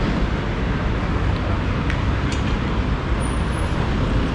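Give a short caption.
City street traffic noise.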